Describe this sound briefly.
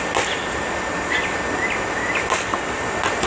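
Outdoor ambience: a steady hiss with faint bird chirps, broken by about half a dozen sharp, separate clicks at irregular intervals.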